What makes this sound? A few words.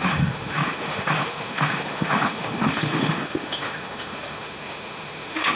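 horse hooves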